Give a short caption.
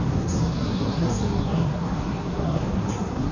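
Shallow creek running over a gravel riffle, a steady rushing, with songbirds giving short, high notes again and again throughout.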